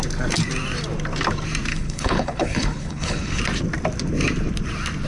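Small fishing boat's motor running with a steady low hum, under frequent sharp knocks and clicks from the hull and gear on deck.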